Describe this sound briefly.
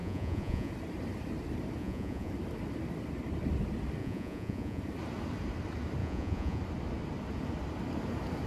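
Coastal wind buffeting the microphone as a steady low rush, with sea surf mixed in.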